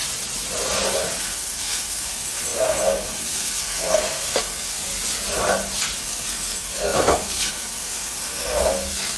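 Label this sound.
squeegee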